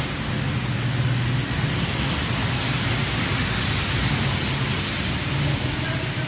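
Steady rushing swish of floodwater with a low engine hum underneath: a vehicle moving slowly through water on a flooded road.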